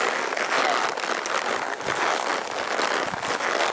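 Continuous rustling and crackling as a horse and rider push along a narrow trail through close brush, with small scattered knocks.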